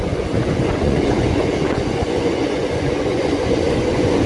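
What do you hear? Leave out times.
Diesel freight locomotive approaching and running past close by.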